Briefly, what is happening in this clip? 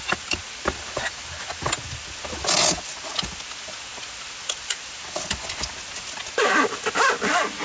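Hands handling small camping gear and cables: scattered rustles, clicks and light knocks.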